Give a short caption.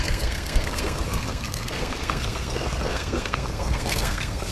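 Water splashing and trickling beside a kayak as a hooked smallmouth bass is reeled to the boat and scooped into a landing net, with a few sharp clicks along the way.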